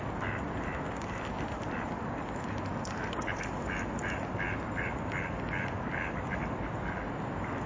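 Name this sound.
duck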